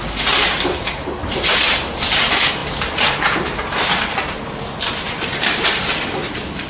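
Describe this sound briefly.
Thin paper pages of a Bible being leafed through while looking up a verse.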